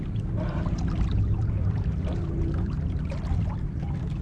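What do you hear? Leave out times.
Water rushing and splashing along the hull of a small sailing yacht under way, over a steady low rumble.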